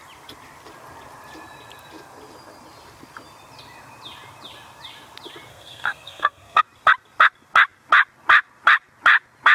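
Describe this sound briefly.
Wild turkey calls.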